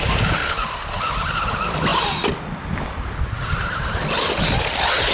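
Cheap RC car driving: its small motor whines, with bursts of tyres skidding and scrabbling over the ground about two seconds in and near the end. Wind rumbles on the microphone throughout.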